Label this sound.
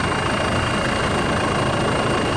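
helicopter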